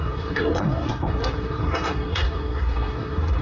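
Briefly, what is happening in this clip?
Steady low rumble with a faint hum, and scattered light clicks and knocks of a circuit board and hand tools being handled on a workbench.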